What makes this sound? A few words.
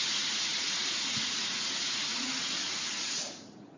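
human hiss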